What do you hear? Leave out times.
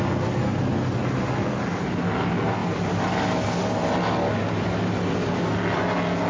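Steady drone of motorboat engines running on the lake, with a small helicopter flying low over the water.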